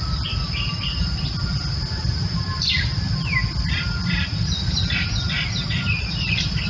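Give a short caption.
Birds chirping now and then.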